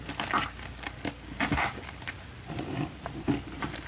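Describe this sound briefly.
Powdered scouring cleanser shaken from a canister into a plastic bucket: soft, uneven pattering of the powder landing, with scattered sharp taps of the can.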